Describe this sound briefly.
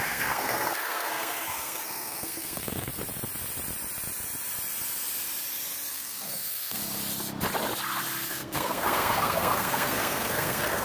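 CNC plasma cutter torch cutting 1/8 inch mild steel: a steady, loud hiss of the plasma arc, which breaks off briefly a few times as the torch stops between cuts.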